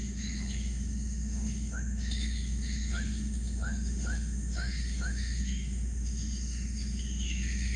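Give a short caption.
Tropical riverbank ambience: a steady chorus of crickets or similar insects with a continuous high buzz over a low steady rumble.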